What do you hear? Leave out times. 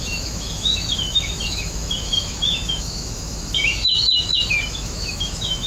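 Crickets chirping steadily, a high, even pulsing that runs through.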